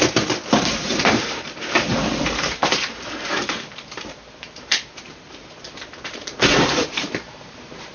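A long cardboard shipping box being handled and worked open by hand: irregular scraping and rustling of cardboard and packing tape. There is a sharp click about halfway through and a louder scrape near the end as the box is shifted.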